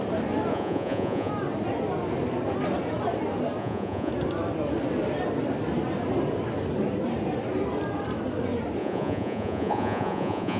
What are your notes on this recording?
A large shopping mall during a long walk. Make emerge a soothing sound from a huge commercial mall may seem like an antithesis. Indeed, the atmosphere can be particularly stressful. However, listening without being drowned into the busy place causes a sensation of calm. It's relaxing. After a while, we don't listen ; we hear, we are there but without being there. That's why I had chosen one of the worst dates possible : just a week before Christmas on a busy Saturday afternoon. These shops are so crowded that we are in a kind of wave, an hubbub, a flow. Discussions become indistinct. In reality excerpt a few fragments that startle in this density, we have an impression of drowning.